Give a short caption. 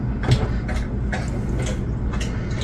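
A dog lapping water from a bowl.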